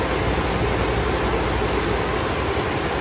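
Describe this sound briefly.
Automatic car wash's air dryer blowers running with a steady, loud rushing noise as a car rolls out of the tunnel.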